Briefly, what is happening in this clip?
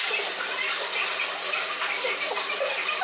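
Steady whooshing hum of a running electric motor, with a few light clicks and taps scattered through it.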